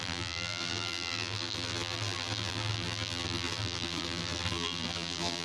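Steady rain falling and dripping on surfaces, over a steady low hum. About half a second in, a brief high call with a slightly falling pitch lasts about a second, and a shorter faint one follows near the end.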